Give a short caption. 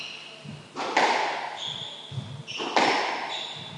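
Squash rallies.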